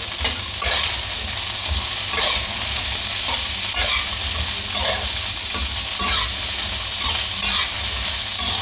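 Cauliflower stems sizzling in a little oil in a metal kadai, under a steady frying hiss. A metal spatula scrapes and clinks against the pan about once a second as they are stirred and sautéed.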